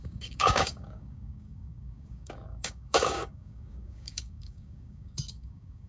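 Handling noises of small hard objects: a few sharp clicks and two louder short clattering scrapes, about half a second in and again midway, over a low steady rumble.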